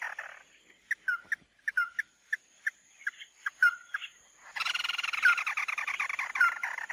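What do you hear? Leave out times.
Red-legged crake calling.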